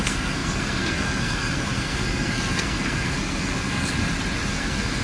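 Steady low rumble of an airliner's cabin while it waits before taxi, with a few faint clicks.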